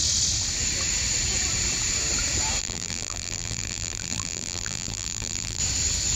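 Steady high-pitched drone of an insect chorus, easing slightly about half a second in, with a few faint short chirps.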